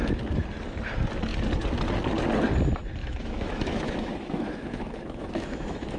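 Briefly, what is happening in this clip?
Mountain bike rolling fast down a dirt trail: steady tyre and drivetrain rattle, with several sharp knocks as the bike hits bumps and jumps.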